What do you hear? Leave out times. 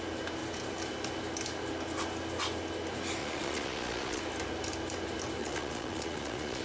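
Scattered small metallic clicks and taps of a screwdriver and loose parts as the pinch roller is taken off a Sony CV2000 reel-to-reel video recorder.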